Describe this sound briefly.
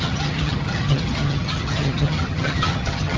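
Belt-driven line-shaft machinery running in a steam-powered machine shop: a steady low rumble with rhythmic clatter from belts, pulleys and gears.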